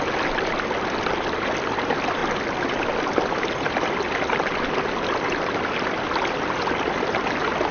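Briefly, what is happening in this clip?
Shallow river flowing steadily over stones, a constant rushing of water. Now and then, faint taps of a knife on a wooden cutting board can be heard as radishes are sliced.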